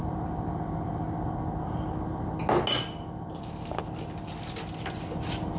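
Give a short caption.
A metal spoon scraping melted chocolate out of a ceramic bowl.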